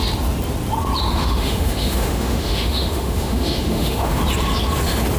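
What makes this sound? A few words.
bird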